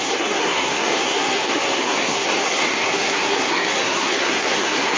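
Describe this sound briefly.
Small rocky-creek waterfall, water washing over the rock and rushing steadily. The creek is running at a modest flow some days after heavy rain.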